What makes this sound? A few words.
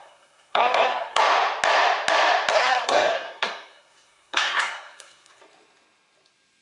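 hammer and chisel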